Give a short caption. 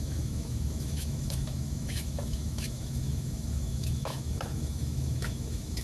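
Kitchen knife cutting greens inside a small stainless steel bowl.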